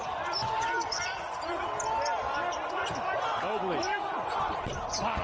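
Live basketball court sound: a ball bouncing on the hardwood and sneakers squeaking in short high glides, with one sharp knock about four and a half seconds in, under a commentator's voice.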